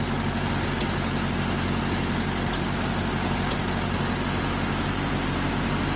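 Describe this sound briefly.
Engine powering a Foley Belsaw circular sawmill, running steadily.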